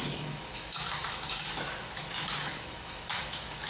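A few scattered keystrokes on a laptop keyboard: about five separate clicks with uneven pauses between them.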